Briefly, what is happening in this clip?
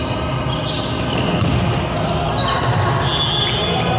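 Volleyball rally in a large gym hall: the ball is struck by hands a few times.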